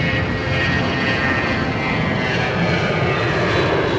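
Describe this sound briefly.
Four-engine turboprop flying boat, a Shin Meiwa PS-1, flying low past. Its engine drone falls in pitch as it goes by.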